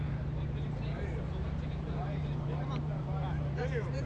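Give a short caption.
A parked van's motor running with a steady low hum, with faint voices over it.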